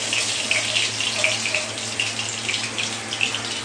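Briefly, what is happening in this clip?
Hot oil sizzling and crackling in an aluminium kadai as fried fish pieces are lifted out with a metal spatula.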